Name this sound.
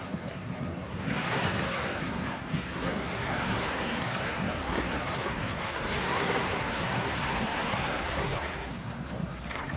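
water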